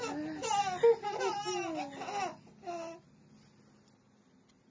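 Baby laughing and babbling in a run of high, gliding vocal sounds for about two and a half seconds, with one more short sound about three seconds in.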